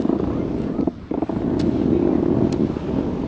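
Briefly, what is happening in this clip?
Skis gliding slowly over groomed snow.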